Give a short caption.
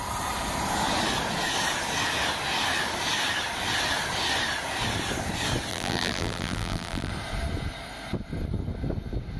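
Express passenger train running through at high speed on the main line.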